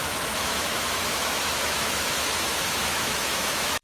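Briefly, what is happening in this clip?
Steady rushing water of Cat Creek Falls, a small waterfall pouring into a plunge pool.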